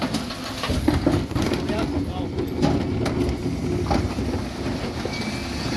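Dennis Elite 6 refuse lorry running at the kerb while its Terberg bin lift cycles wheelie bins, with repeated clattering knocks from the lift and the plastic bins.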